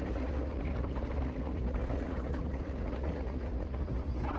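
Mountain bike rolling down a dry dirt trail: the tyres rumbling over loose dirt under steady wind buffeting on the camera microphone.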